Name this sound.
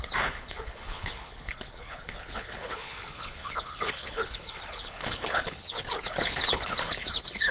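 chicks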